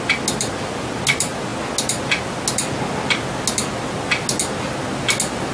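Computer mouse clicking: short, sharp clicks, many in quick pairs, a little under two a second, as on-screen items are clicked one after another.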